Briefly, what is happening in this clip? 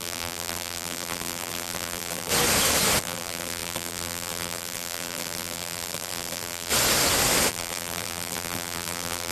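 Rain falling steadily on a street, a continuous hiss.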